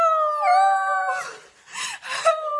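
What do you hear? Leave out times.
Corgi puppy howling.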